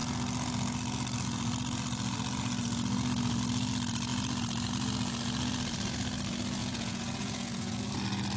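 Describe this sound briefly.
Sand drag racing engines running at a steady idle with a low rumble.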